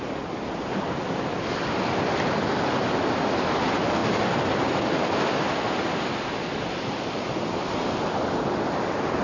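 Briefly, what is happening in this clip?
Ocean waves washing in.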